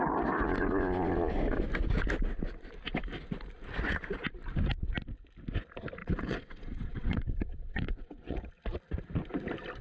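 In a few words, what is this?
water splashing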